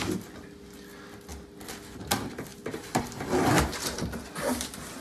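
Knife slitting the packing tape on a heavy cardboard shipping box, then the thick cardboard flaps scraping and rustling as they are pulled open, loudest about two-thirds of the way in, with a few sharp clicks.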